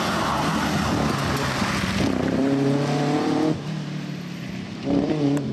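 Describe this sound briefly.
Rally cars at full throttle on a stage, one after another. Each engine's pitch climbs hard through a gear, drops at the shift and climbs again.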